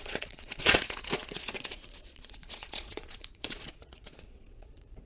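Foil trading-card pack wrapper crinkling and crackling as it is torn open by hand, with the loudest crackle about half a second in. It dies down near the end.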